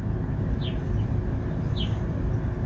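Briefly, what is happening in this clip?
Mallard ducklings peeping.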